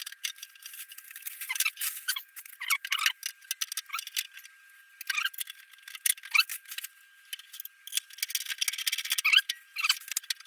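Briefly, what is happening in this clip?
Dense, irregular clicking and rattling of small metal parts and wiring being handled while fitting a motorcycle's rear fender and electrics. After a faint low hum.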